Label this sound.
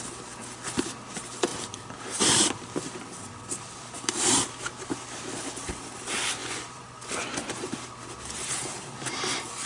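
glove lace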